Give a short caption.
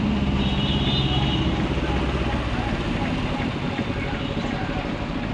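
Motorcycle engines running at low speed as the bikes ride through standing floodwater.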